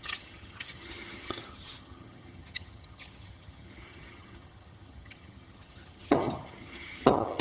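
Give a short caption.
Metal carburetor parts from a 5 hp Briggs & Stratton engine clicking and clinking as they are handled during disassembly: scattered light clicks.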